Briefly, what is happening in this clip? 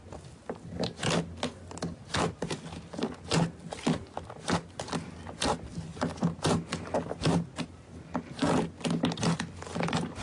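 Slime being squished, pressed and stretched by hand, giving a run of sharp sticky pops and crackles as air pockets in it burst.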